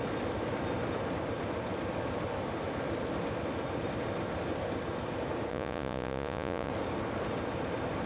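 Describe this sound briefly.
Steady running noise inside the cab of an Amtrak P40-8 diesel-electric locomotive moving at speed: the diesel engine and the wheels on the rails blend into one continuous drone.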